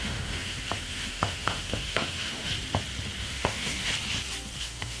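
Raw pork mince sizzling steadily in hot oil in a wok. A wooden spatula breaking it up and stirring adds scattered scrapes and taps against the pan.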